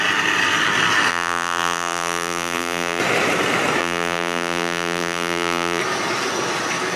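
Tri-ang or Lima model goods train running past on the layout's track, its wagons rolling by. The noise rises to its loudest about two seconds in and then slowly fades.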